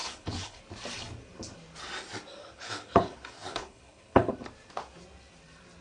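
Rubbing and scraping of things being handled on a wooden table, with scattered light knocks, two of them sharp and loud about three and four and a half seconds in.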